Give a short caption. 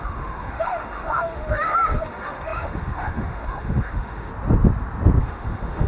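Wind buffeting the microphone as a playground nest swing moves back and forth, with a few short high squeals now and then.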